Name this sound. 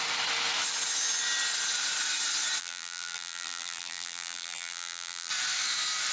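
power saw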